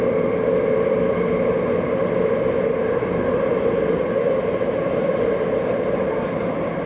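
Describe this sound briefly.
Saitama Rapid Railway 2000 series subway car running through a tunnel, heard inside the carriage.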